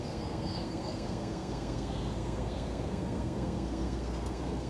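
Outdoor ambience: a low rumble of a distant engine builds through the second half, with faint bird chirps about half a second in and a quick trill of high ticks around three and a half seconds in.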